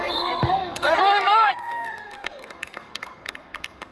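Spectators shouting excitedly as a youth wrestling bout ends, with one sharp thump on the mat about half a second in. A run of scattered sharp knocks follows in the second half.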